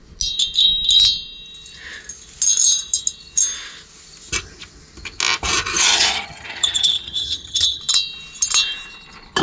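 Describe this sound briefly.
Metal parts of a chainsaw engine clinking and ringing as the cylinder is set onto the crankcase and its bolts are handled, with a few louder bumps and scrapes. Later comes a run of quick light ticks as the bolts are turned in with a T-handle hex wrench.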